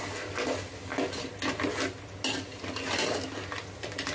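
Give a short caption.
Steel ladle scraping and clinking against the side of an aluminium pot in irregular strokes, stirring thick ground masala paste into crab curry, over a steady low hum.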